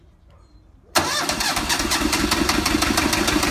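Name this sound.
tractor engine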